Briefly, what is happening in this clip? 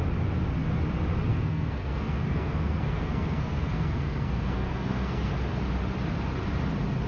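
A small passenger ferry's engine running steadily under way: a low drone over the rush of water from the wake.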